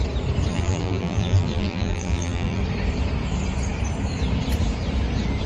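Scattered short chirps of many birds in bare treetops over a steady low background rumble.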